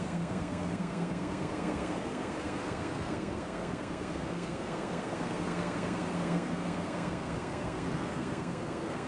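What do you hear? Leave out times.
Steady city street noise with a low, constant hum and wind rushing on the microphone.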